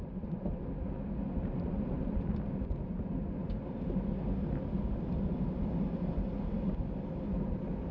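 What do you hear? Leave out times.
Wind rushing over the microphone of a cyclist's camera at race speed: a loud, steady low rumble that swells and eases a little.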